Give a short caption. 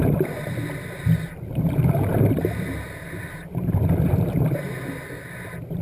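Scuba diver breathing through a regulator underwater.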